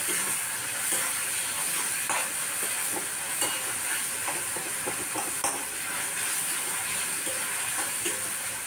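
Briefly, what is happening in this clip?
Chopped tomatoes, onion and green chillies sizzling in oil in a non-stick kadhai as a steel spatula stirs them.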